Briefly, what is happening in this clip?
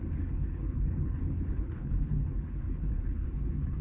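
Car driving at steady road speed, heard from inside the cabin: a constant low rumble of engine and tyre noise.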